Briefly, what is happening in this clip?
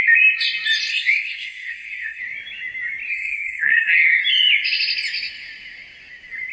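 Songbirds singing.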